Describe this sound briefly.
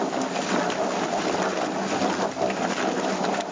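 Whizz Bang chicken plucker running: its spinning rubber-fingered plate tumbles a chicken around the plastic barrel, stripping the feathers, with a steady hum and a rapid patter of knocks as the bird strikes the fingers. A hose spray hisses onto the bird throughout.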